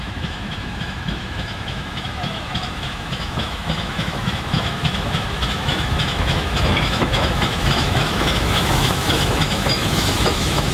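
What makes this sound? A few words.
steam train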